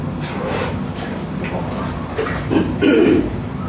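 A few faint, soft noises over low room sound, then a short, loud burst of a man's voice about three seconds in.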